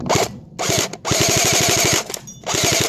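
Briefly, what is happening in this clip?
Action Sport Games Discovery Line Steyr AUG A2 airsoft electric gun (AEG), with its V3 metal gearbox, firing 0.20 g BBs on full auto in several short bursts.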